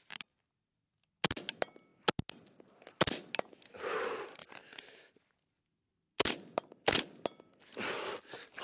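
AR-style rifle fired in rapid succession: a quick string of sharp shots, a brief pause, then a second string of shots.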